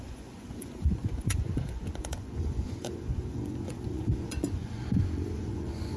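Small tools and phone parts clicking and tapping at irregular intervals during iPhone disassembly, with a low rumble of hands handling the phone on the bench.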